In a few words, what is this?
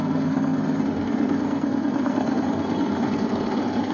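hydraulic shear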